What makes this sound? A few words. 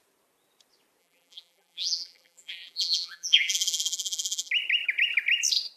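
bird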